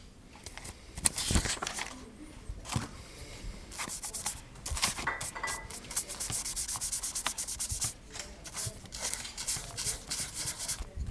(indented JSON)
{
  "title": "Saint-Nazaire, France - Ecole d'Arts a drawing class",
  "date": "2015-11-17 20:26:00",
  "description": "Une séance de dessin, la préparation des outils de travail.",
  "latitude": "47.27",
  "longitude": "-2.21",
  "altitude": "13",
  "timezone": "Europe/Paris"
}